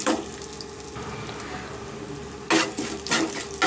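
A steel spoon stirs and scrapes whole spices and shallots roasting in a little oil in a nonstick pan. One sharp scrape comes just after the start, then a stretch of faint sizzling, then three more scrapes near the end.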